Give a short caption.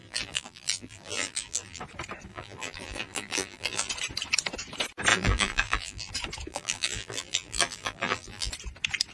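Close-miked chewing of rolled flatbread wraps: a rapid, irregular run of wet mouth clicks, smacks and soft crunches.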